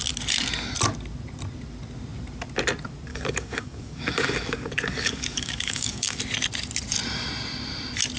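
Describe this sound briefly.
Close handling noise of a small die-cast toy truck being turned over in the fingers: scattered light clicks, taps and rustles, coming in several short clusters.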